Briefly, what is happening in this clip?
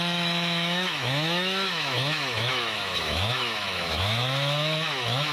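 Husqvarna 395 XP two-stroke chainsaw revved again and again.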